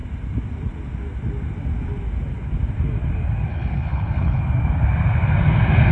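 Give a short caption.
Boeing 737-800 jet airliner's CFM56-7B turbofan engines running as it rolls out on the runway after landing.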